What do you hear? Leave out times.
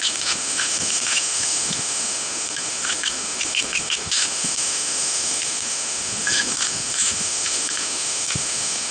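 Menemen pan over an open wood fire: a continuous sizzling hiss with many small crackles and pops.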